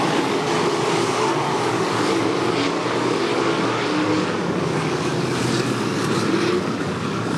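A field of USAC sprint cars' 410-cubic-inch V8 engines running hard around a dirt oval: a loud, steady drone of several engines at once, its pitch wavering slightly as the cars go around.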